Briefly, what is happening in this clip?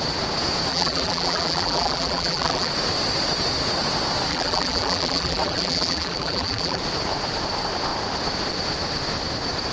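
Steady in-flight noise of a Husky A-1C light aircraft: the engine and propeller running at a constant setting under the rush of wind on the microphone.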